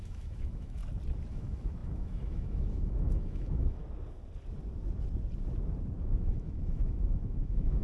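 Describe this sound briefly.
Wind buffeting the microphone in a loud, uneven low rumble.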